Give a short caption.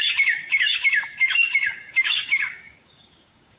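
A pair of grey francolins calling. Faint repeated calls build into a fast run of notes.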